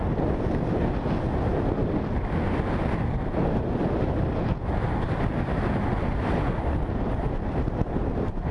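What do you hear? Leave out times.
Wind buffeting a GoPro camera's microphone on a downhill ski run, a steady rumble. Skis hissing over the snow, swelling now and then with the turns.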